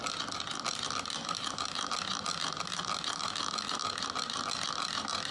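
Metal spoon briskly stirring a salad dressing in a small bowl: rapid, continuous clinking and scraping of the spoon against the bowl's sides, which stops just before the end.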